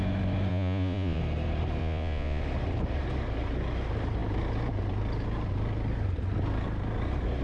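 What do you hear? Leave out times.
KTM 390 Adventure's single-cylinder engine running steadily on a rocky gravel trail.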